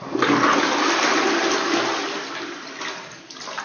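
Toilet flushing: a sudden rush of water into the bowl about a third of a second in, loudest at first and easing off toward the end.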